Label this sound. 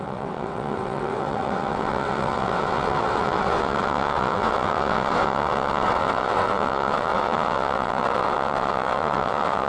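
train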